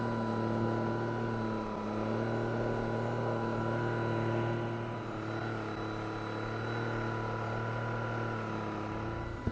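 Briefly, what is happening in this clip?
Greenote GSC50 cordless stick vacuum cleaner running on carpet.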